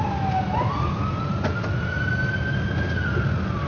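An emergency vehicle's siren wailing slowly: its pitch slides down, rises again from just under a second in for about two seconds, then starts falling near the end. A steady low rumble runs underneath.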